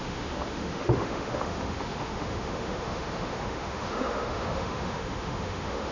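Motor oil pouring from a bottle through a paper funnel into the engine's oil filler, over a faint steady buzz, with one light knock about a second in.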